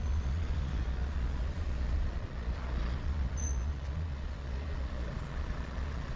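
Street traffic with a large vehicle's diesel engine running close by: a steady low engine hum under a hiss of road noise.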